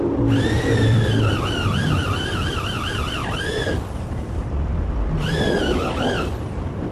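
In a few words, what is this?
power drill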